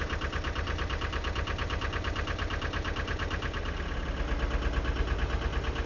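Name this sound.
boat engine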